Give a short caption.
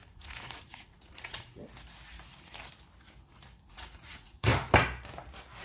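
Paper rustling and pages being turned as a handmade junk journal is handled, with scattered taps and knocks.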